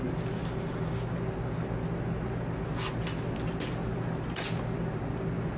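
Scissors snipping and scraping at the tape and cardboard of a vinyl record mailer: a few sharp separate clicks, the loudest about four and a half seconds in, over a steady low room hum.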